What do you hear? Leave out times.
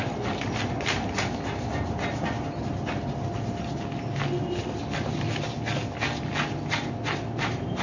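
Pencil scratching across drawing paper in quick hatching strokes, shading a drawing.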